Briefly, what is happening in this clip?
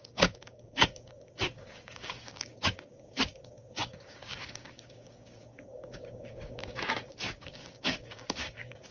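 Hands kneading and pressing glossy slime: runs of dense crackling and small pops as trapped air squeezes out of the folds, with short pauses between runs.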